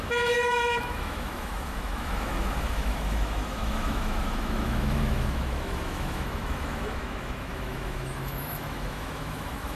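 A car horn toots once, for about half a second, near the start. Steady road-traffic noise with low engine rumble follows.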